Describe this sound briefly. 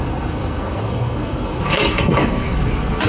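Sharp metal clacks from the rear ramp door of a Fleetwood Mallard toy hauler camper being unlatched and lowered.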